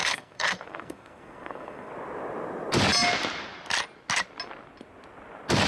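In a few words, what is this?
rifle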